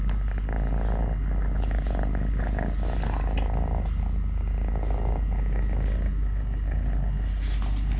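Kitten purring steadily, with a few short clicks now and then.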